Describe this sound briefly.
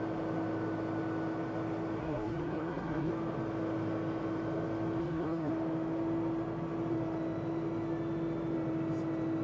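Kubota tractor's diesel engine running steadily under load as it works a land plane over fresh gravel, with a steady whine throughout.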